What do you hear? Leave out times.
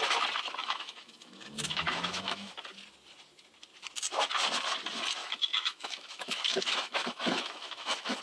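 Handling noise: rustling of a padded jacket and work gloves, with scraping and small clicks as wires and a plastic housing are handled on top of a car battery.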